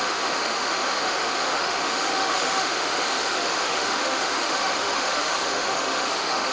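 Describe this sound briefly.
Fire engines running steadily to drive their pumps for the hose streams: loud, even engine noise with a few constant whining tones over it.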